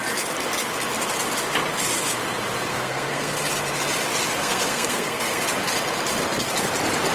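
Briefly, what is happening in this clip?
Fire hoses spraying water onto wet pavement, a steady hiss, over the low hum of a running fire engine.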